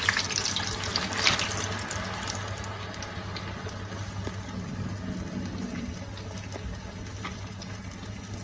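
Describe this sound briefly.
Medhu vadai (urad dal batter fritters) deep-frying in hot oil: a loud sizzle and crackle as a vadai goes into the oil, settling to a softer steady fizz with scattered pops.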